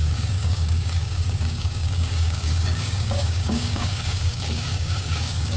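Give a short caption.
Chicken breast and konnyaku noodles sizzling in sesame oil in a nonstick pan while being stirred.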